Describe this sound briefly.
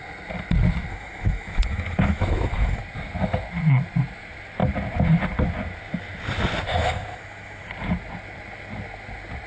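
Irregular muffled knocks and thumps heard from underwater through a camera's waterproof housing, as sturgeon and carp crowd right against it, over a steady low hum.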